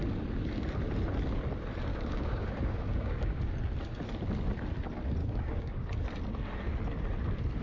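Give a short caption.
Wind buffeting the microphone of an action camera on a mountain bike riding down a rocky dirt track, a steady low rumble mixed with the rattle and crunch of the tyres and bike over loose stones.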